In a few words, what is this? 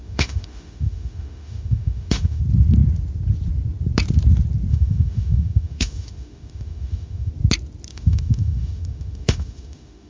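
sledgehammer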